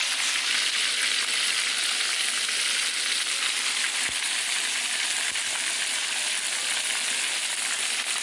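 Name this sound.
frying chicken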